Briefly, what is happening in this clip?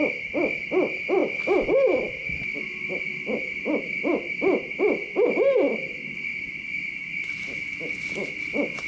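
Owls calling.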